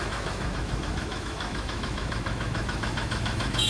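A diesel truck engine idling with an even, rapid clatter. Near the end a brief high-pitched tone sounds.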